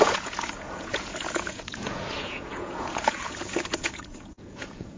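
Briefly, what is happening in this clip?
Gritty sand cement crumbling and falling into water, with crackling grit and sloshing.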